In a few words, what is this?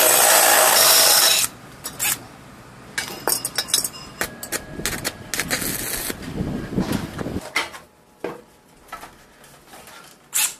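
drill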